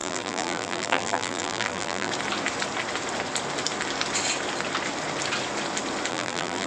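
Thick ground tomato masala gravy with butter and ghee simmering in a kadai on a gas flame: a steady sizzling hiss with many small scattered pops as it bubbles and spits.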